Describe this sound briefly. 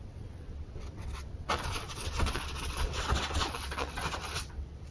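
Bristle filbert brush scrubbing a thin layer of acrylic paint onto a stretched canvas.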